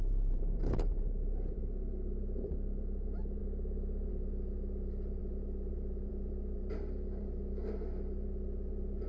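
Linde forklift engine running, easing down from higher revs to a steady idle about one and a half seconds in, with a few short clicks over the hum.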